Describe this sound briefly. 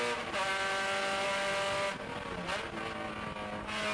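K24A2 four-cylinder engine of a 1999 Honda Civic Si race car, heard from inside the cabin and revving hard.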